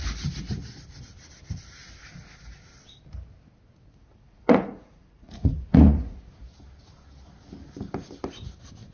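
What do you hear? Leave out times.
Applicator pad rubbing cream into the leather upper of a shoe, a soft continuous scrubbing hiss.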